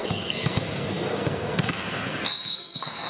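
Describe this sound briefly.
Volleyball court between rallies.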